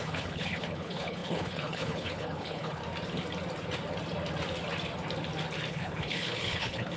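Water running steadily, as from a tap filling a container or rinsing in a sink, over a steady low hum; the rush grows brighter briefly near the end.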